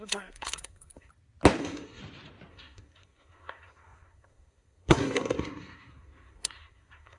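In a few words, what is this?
rifle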